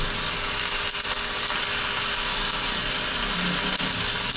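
Batter-coated cauliflower pieces deep-frying in hot coconut oil: a faint, even sizzle with scattered small crackles.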